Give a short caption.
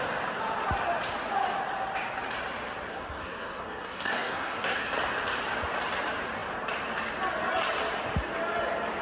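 Ice hockey game in an indoor rink: sticks and the puck clacking and knocking against the boards, with voices calling out, all echoing in the arena.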